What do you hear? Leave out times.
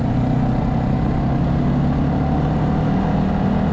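Motor scooter engine running steadily while riding along the road, its pitch drifting gently up and down with the throttle.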